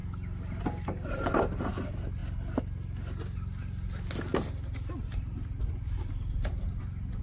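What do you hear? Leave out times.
Scattered sharp knocks and taps of plywood pieces being handled and set down on a wooden workbench, over a steady low background rumble.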